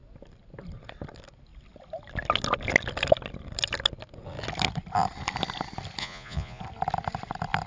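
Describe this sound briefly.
Water splashing and sloshing around an underwater camera as it breaks the surface.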